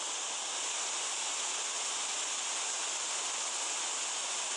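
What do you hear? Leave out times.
Loud, steady rush of a fast mountain creek tumbling through whitewater around boulders.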